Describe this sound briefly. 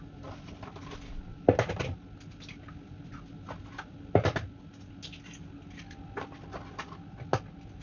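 Eggs being cracked against a mixing bowl.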